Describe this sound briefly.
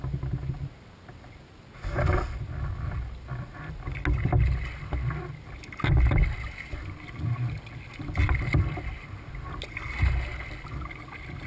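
Kayak being paddled: the paddle dips and splashes water, with scattered sharp knocks, heard from the camera on the bow deck.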